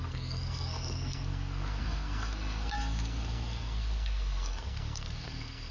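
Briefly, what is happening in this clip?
Outdoor ambience.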